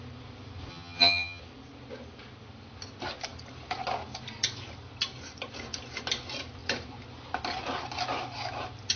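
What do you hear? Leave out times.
A steel ladle clinking and scraping against an aluminium pressure-cooker pot as the curry is stirred.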